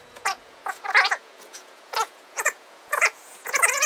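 Film dialogue played back greatly sped up. The voices come out as short, very high-pitched, squeaky chirps, too fast to make out words, and they crowd together near the end.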